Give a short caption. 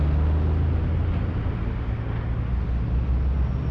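Heavy diesel logging trucks under load pulling through an intersection, the engines running loud with their pitch stepping up and down as they go through the gears, along with passing car traffic.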